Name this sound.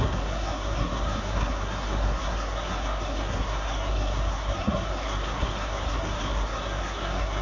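diesel locomotive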